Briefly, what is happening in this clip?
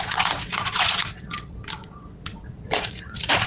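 Close crinkling and rustling handling noise at the phone's microphone.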